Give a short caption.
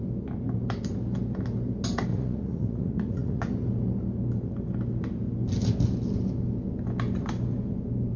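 Scattered light plastic clicks and handling noise as AA batteries are pressed into the battery compartment of an electric salt and pepper grinder, over a faint steady low hum.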